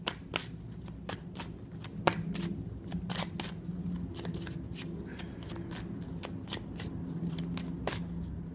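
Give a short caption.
A deck of oracle cards shuffled by hand.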